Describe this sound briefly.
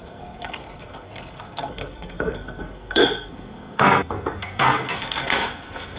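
Glass clip-top jars clinking and knocking on a countertop, their wire-bail lids clacking shut, with liquid and pickles being poured and tipped into the jars in between. Many separate sharp clinks scattered throughout.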